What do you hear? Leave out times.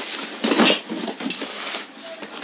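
Corrugated cardboard box being slit open with a utility knife: the blade scraping through packing tape and cardboard.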